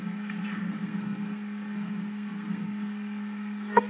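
Steady low electrical hum, with a faint click near the end.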